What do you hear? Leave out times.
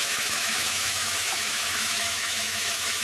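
Wet masala paste hitting hot oil in a kadhai: a loud frying sizzle that starts suddenly and holds steady as the paste is poured and scraped in.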